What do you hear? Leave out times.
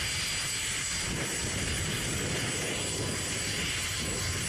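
Boeing CH-47 Chinook tandem-rotor helicopter running loud.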